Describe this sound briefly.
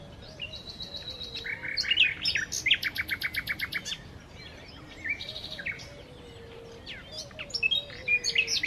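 Songbirds singing.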